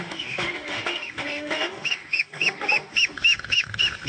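Month-old Moulard ducks calling in a rapid series of short, high-pitched notes that rise and fall, about three or four a second, louder over the last two seconds while one duck is caught and held.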